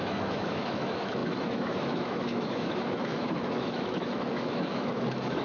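Screw-making machines in a factory, running continuously: a loud, steady metallic clatter with a fast rattle of small ticks.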